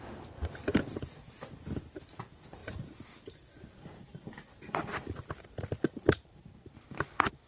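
Cats tussling in and around a cardboard box: irregular scratching, scraping and knocking of paws and bodies against the cardboard, with a cluster of sharper knocks past the middle.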